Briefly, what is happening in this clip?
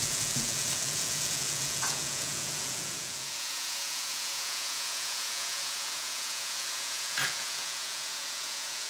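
Diced chicken and vegetables frying in a pot.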